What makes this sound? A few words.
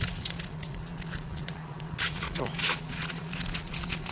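foil wrapper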